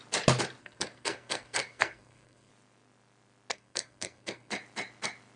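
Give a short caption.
Light plastic clicking from a brick-built toy car model's parts as its front wheel is worked with a tool.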